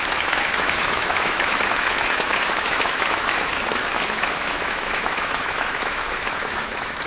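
Audience applauding at the close of a performance: dense, steady clapping that tapers off slightly toward the end.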